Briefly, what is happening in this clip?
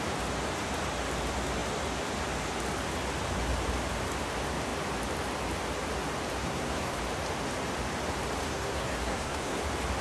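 Heavy rain pouring steadily on a wooden deck and the surrounding trees.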